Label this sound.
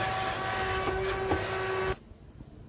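vacuum cleaner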